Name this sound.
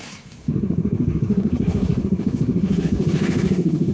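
engine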